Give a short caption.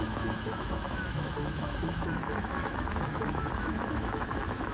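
Nurungji (scorched rice) boiling in water in a pot.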